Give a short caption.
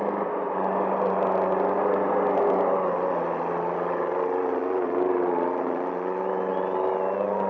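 Tractor engine running hard at steady revs, a constant droning note with a wavering upper whine.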